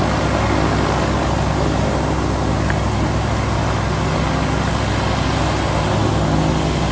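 Small single-engine propeller airplane's engine and propeller droning steadily, heard from inside the cockpit.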